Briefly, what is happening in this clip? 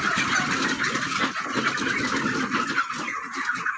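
Hand-pushed poultry litter-raking machine, its tines dragging and scraping through the litter, over the steady chatter of a broiler flock.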